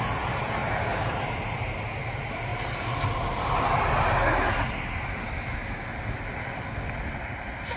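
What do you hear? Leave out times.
Spartan Metro Star fire engine idling with a steady low diesel rumble.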